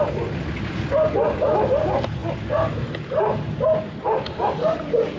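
A dog barking again and again in short, uneven barks, over a low steady rumble.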